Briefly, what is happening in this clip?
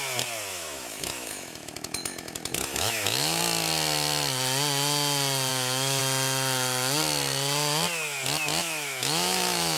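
Husqvarna 266XP two-stroke chainsaw running at full throttle while cutting rounds off a log, its engine pitch dipping and recovering several times.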